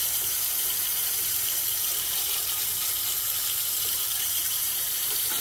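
Water running steadily from a kitchen faucet into a sink, an even rushing hiss.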